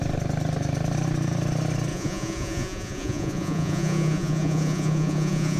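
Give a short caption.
Trail motorcycle engine running under way along a rough dirt lane, its note rising and falling with the throttle.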